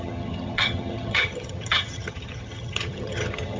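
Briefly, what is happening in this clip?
Fillet knife working through a large red drum along its backbone and rib cage, giving a series of short sharp clicks and crackles at irregular intervals.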